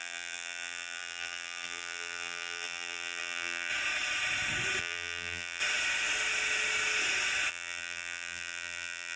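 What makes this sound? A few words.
steam locomotive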